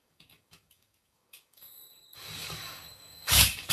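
Cordless drill with a Phillips bit driving a self-tapping screw into the metal frame of a wire-mesh fishing cart. A high motor whine starts about two seconds in, followed by two loud, harsh bursts near the end.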